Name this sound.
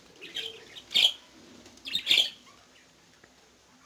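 budgie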